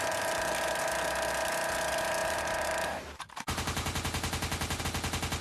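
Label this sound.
gunfire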